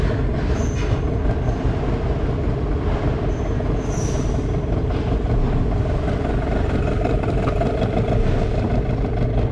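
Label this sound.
engine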